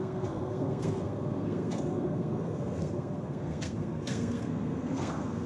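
Steady rumbling background noise, with light scuffs and taps every second or so from a person clambering down rocks, picked up close by a chest-mounted camera.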